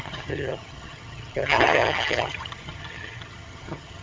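Indistinct men's voices, short and mumbled, with a louder stretch around the middle, over a steady low rumble.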